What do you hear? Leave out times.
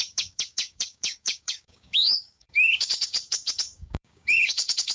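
Songbird calls spliced into a masteran (tutor) recording of 'tembakan kasar': harsh, rapid-fire runs of high chattering notes.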